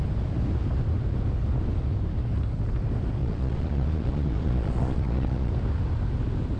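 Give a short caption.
Heavy wind rushing over a helmet-mounted camera's microphone at road speed, with a BMW R1150R's boxer twin engine running underneath.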